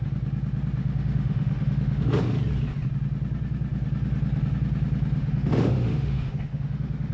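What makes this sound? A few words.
motorcycle engine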